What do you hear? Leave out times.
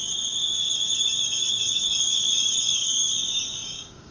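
Double-deck ETR 521 "Rock" electric regional train pulling into the platform, its low rumble of motors and wheels fading as it comes to a stop.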